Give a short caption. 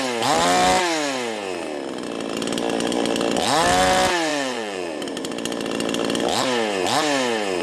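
Two-stroke V Pro 5200 chainsaw engine running, its throttle blipped again and again so that the pitch rises and falls about a dozen times between idle. It has just been restarted with magnesium shavings left in its crankcase.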